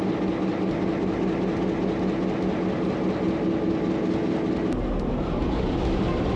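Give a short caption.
The locomotive's EMD two-stroke V16 diesel prime mover running, with a steady pulsing beat.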